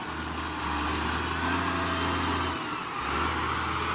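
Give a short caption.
SDLG wheel loader's diesel engine running under load as it pushes and levels dirt, with a high whine that rises and falls with the revs.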